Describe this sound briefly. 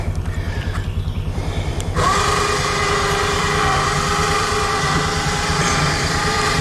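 A Mule utility vehicle's engine idling with an even, steady pulse.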